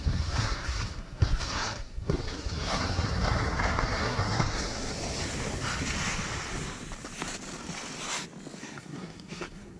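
Wind buffeting the action camera's microphone during a downhill ski run, with the hiss of skis sliding and scraping on packed snow. The wind rumble eases about seven and a half seconds in and picks up again near the end.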